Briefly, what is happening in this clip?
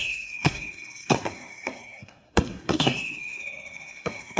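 Aerial fireworks going off in a string of sharp bangs.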